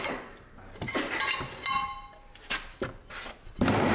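Metal tire spoons clinking and scraping against a small wheel rim as a knobby tire is levered on, with a short ringing metallic clink about two seconds in and a louder knock near the end.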